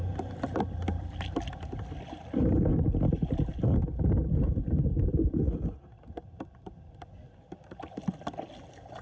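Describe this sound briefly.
Rain falling on a flooded street and floodwater swirling down a submerged storm drain, with many scattered sharp ticks and small splashes.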